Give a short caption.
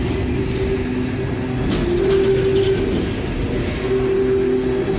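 CSX open hopper cars rolling past, steel wheels rumbling and clattering on the rails.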